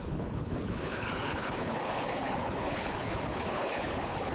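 Electric locomotive and its passenger coaches passing at speed on the next track, close by: a loud, steady rush of wheels on rails and air, heard from the open window of another moving train.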